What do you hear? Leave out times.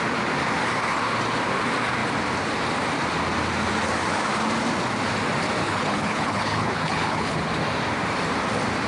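Steady road traffic noise from cars driving along a city street.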